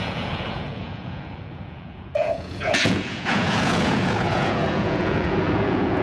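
Military rocket launches. A launch blast fades away over the first two seconds. About two and a half seconds in comes another sudden blast, which settles into a steady, loud roar of rocket exhaust from about three and a half seconds on.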